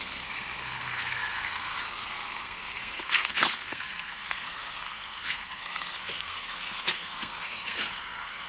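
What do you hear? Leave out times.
Battery-powered toy trains running on plastic track: a steady whirring rattle.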